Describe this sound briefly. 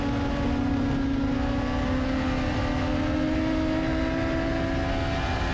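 BMW S1000RR's inline-four engine running under way, heard from on board, its note rising and falling with the throttle and jumping in pitch a few times as gears change, over steady wind rush.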